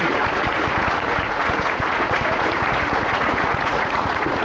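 Audience applauding: many hands clapping steadily in a dense patter.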